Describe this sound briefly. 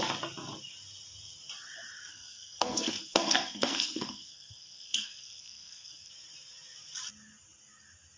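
Urad dal and chana dal, with mustard seeds, sizzling and crackling in hot oil in a metal kadai as a tempering fries.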